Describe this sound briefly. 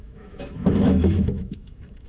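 Hands working wires into a plastic solar charge controller.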